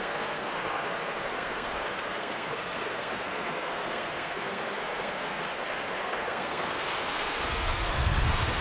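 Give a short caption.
Steady rushing of a shallow river running over a stony bed.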